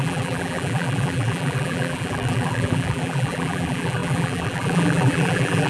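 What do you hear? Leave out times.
Heavy diesel engine running steadily.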